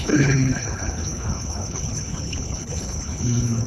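Steady, high-pitched drone of insects, with a few short vocal sounds from people nearby.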